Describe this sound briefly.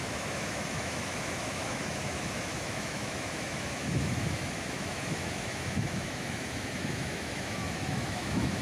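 Water rushing steadily from a dam's open spillway gates and crashing into the river below.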